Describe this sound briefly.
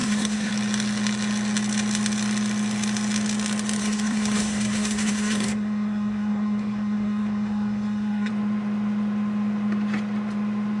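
Stick-welding arc burning 7014 electrodes at high amperage, a steady crackling sizzle as a steel chain hook is welded onto the tractor's pallet forks.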